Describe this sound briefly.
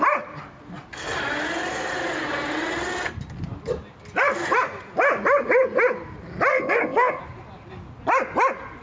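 East Siberian Laika barking hard and repeatedly at game held in a cage, in quick runs of sharp barks with short breaks between them.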